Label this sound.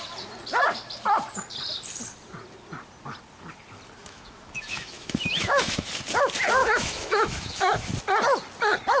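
dog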